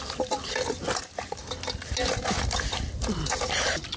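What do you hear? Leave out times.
Hands handling a raw whole chicken in a metal cooking pot lined with taro slices: irregular wet rubbing, light clicks and small knocks against the pot.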